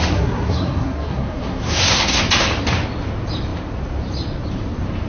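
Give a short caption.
Slingshot rifle with a spinning reel being drawn and shot at a foam target.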